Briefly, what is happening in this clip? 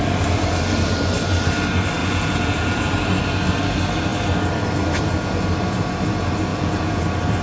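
Eberspächer BA6 gasoline combustion heater running steadily on a bench test: a constant low hum with an even rush of air from its blower and burner. It is running properly after starting.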